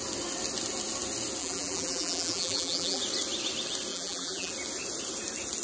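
Mutton kofta patties frying in butter on a hot grill pan: a steady crackling sizzle.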